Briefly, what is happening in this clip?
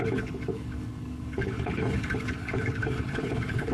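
Syrian hamster in a plastic exercise wheel.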